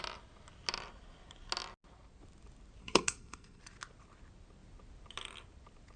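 Small plastic toy pieces handled on a wooden table. First come three short plastic rattles as a finger works a small turtle toy. About three seconds in, a yellow Kinder Surprise plastic capsule is snapped open with a sharp click, the loudest sound, followed by a few small ticks and a brief rustle of the paper-wrapped contents.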